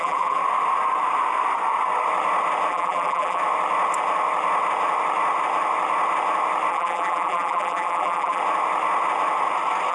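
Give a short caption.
MTH Premier O scale GP40 model diesel locomotive running on the track, its onboard sound system playing a steady diesel engine sound through a small speaker over the whir of its motors.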